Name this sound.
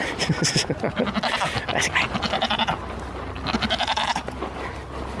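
goat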